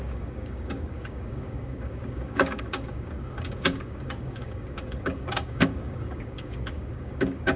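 Scattered short clicks and light knocks of audio cable plugs being handled and reconnected at the back of a cassette deck, over a steady low hum.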